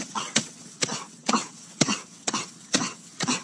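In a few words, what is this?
hoe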